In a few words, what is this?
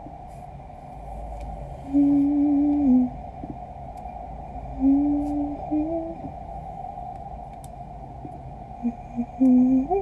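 humming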